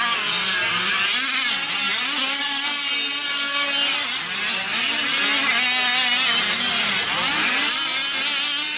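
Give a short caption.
Several 1/5-scale gas RC off-road trucks racing, their small two-stroke engines revving up and dropping back again and again, several at once and overlapping.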